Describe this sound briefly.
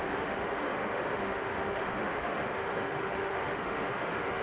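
Steady drone of jet aircraft in flight.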